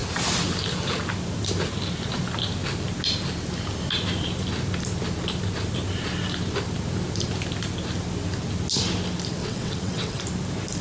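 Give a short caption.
A person eating sauce-dipped seafood boil: soft chewing and wet mouth smacks.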